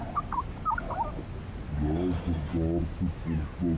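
A few short bird chirps in the first second or so, then a man's low voice in short wordless pulses from about halfway through.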